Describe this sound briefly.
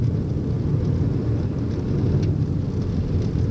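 Steady road and engine rumble heard inside the cabin of a moving car.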